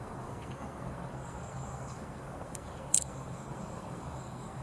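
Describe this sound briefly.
Rural outdoor ambience: a steady background hiss with faint, high chirping coming and going.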